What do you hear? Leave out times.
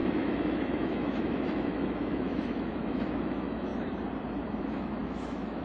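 Electric locomotive moving slowly through a rail yard.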